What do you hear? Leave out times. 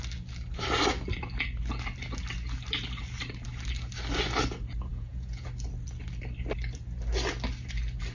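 Close-up eating of a seafood boil: irregular crunching and cracking of Dungeness crab shell and corn, with chewing and the crinkle of plastic gloves.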